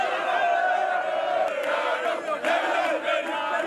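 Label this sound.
crowd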